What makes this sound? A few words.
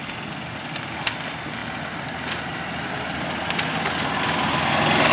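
utility cart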